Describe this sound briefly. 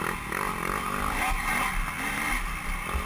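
Onboard sound of a dirt bike racing along a wooded trail: the engine revs up and down continuously as the rider works the throttle, with wind and rattle over the microphone.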